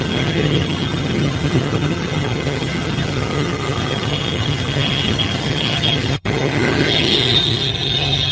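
Busy city street traffic: cars and taxis running past in a steady rumble, with a vehicle horn held for about two seconds near the end.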